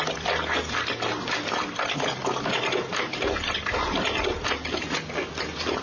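Close-miked chewing of a mouthful of spicy seafood: rapid, irregular clicking and smacking from the closed mouth, several times a second.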